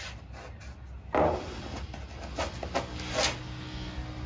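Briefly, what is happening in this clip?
Hands rubbing and pressing masking tape down along a windsurf board's rail, with soft scrapes and clicks.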